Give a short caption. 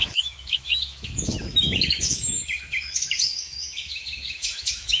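Several small birds chirping and singing, many short calls and trills overlapping.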